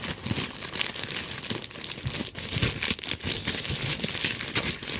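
Grey plastic postal mailer crinkling and rustling as it is handled and pulled open by hand, a dense run of small crackles.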